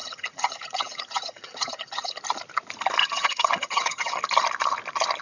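Border collie lapping water from a collapsible silicone travel bowl: a fast, irregular run of wet laps and small splashes.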